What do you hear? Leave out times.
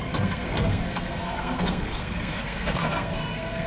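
JCB 3DX backhoe loader's diesel engine running steadily under hydraulic load as the backhoe arm digs, with a held whine over the drone.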